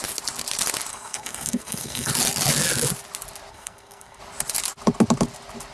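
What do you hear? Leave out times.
Masking tape being cut with a knife and peeled off a freshly painted vice.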